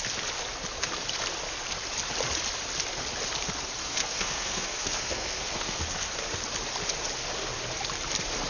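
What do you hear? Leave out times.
Pool water churned by a swimmer's strokes and kicks, heard through a camera underwater: a steady rushing hiss full of small crackles and pops.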